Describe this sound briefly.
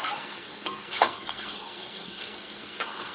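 Metal spatula stirring and scraping boiled mutton pieces through thick masala sizzling in a metal pan, with frequent clicks of the spatula against the pan.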